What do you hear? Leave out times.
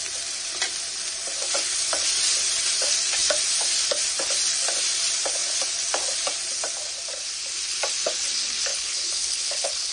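Chicken, tomatoes and spices sizzling in a frying pan while a metal spatula stirs them.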